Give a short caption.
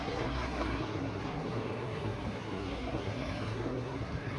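A pack of dirt-track race cars running laps, their engines blending into a steady, loud drone with several pitches wavering as the cars go around.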